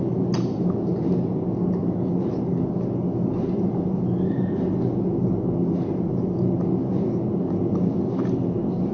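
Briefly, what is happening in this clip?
A steady low hum, with a few faint clicks and smacks of eating by hand.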